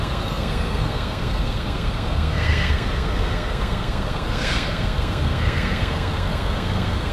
neoscenes: Broadway Center garage entrance